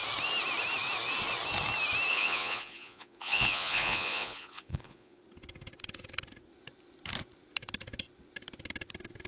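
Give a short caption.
Angle grinder grinding steel.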